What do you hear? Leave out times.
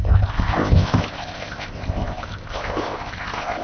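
Water washing and splashing in irregular surges, with wind rumbling on the microphone.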